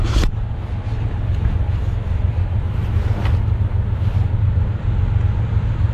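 Wind buffeting the microphone in a steady low rumble, with a few sharp clicks in the first half-second and a brief faint rising chirp near the end.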